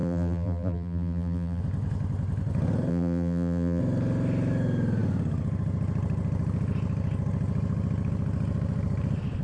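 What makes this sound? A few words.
motorcycle engine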